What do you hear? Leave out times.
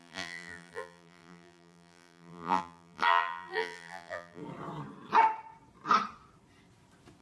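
Corgi puppy giving a string of short barks and yips, about eight in all.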